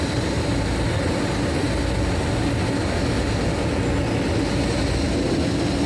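Steady low rumbling outdoor background noise, with no distinct events.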